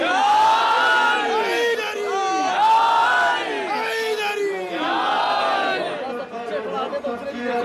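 A crowd of men chanting a noha together, led by a man singing into a microphone, in drawn-out rising and falling phrases. The chanting thins out and grows more ragged near the end.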